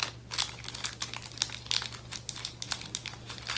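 Jewelry and its packaging being handled: faint, irregular rustles and light clicks, over a low steady hum.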